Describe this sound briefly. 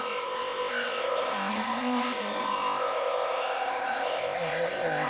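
Snowmobile engine idling low.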